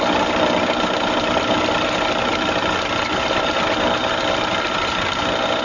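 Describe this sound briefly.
WF&J Barnes metal lathe running steadily under power, its drive and gearing giving a constant mechanical hum with several steady high tones.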